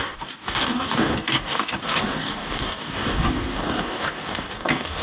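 Handling noise from light metal tube frames being picked up and carried: irregular clicks, knocks and rustling, with two sharp knocks standing out, one just after the start and one about four and a half seconds in.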